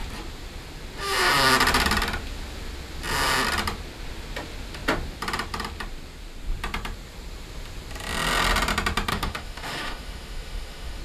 World Listening Day: Mud village, North of Holland - Windy Mud village, tree scraping in tree hut.
Schoorl, Netherlands